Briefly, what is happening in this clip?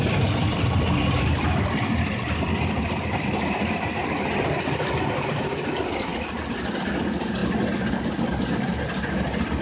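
Ryko Voyager II automatic car wash working over the car, heard from inside the cabin: a steady low rumble with water and wash brushes beating on the body and glass.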